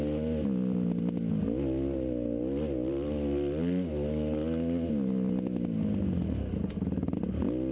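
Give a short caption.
Honda CRF450R's single-cylinder four-stroke engine revving up and backing off over and over as the rider works the throttle through a trail ride.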